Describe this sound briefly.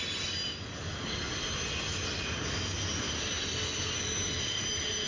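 Double-stack container train rolling past on a curve, its wheels squealing in several shifting high-pitched tones over a steady rumble of wheels on rail.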